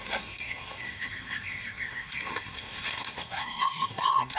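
Macaque calls: near the end, four short high-pitched coos in quick succession, each rising and then falling in pitch. Before them there are only faint rustles and clicks.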